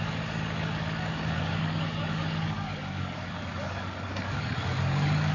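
Tractor diesel engines running hard in deep mud, a green John Deere working to tow out a stuck tractor. The engine note sags a little about two and a half seconds in, then rises and grows louder near the end.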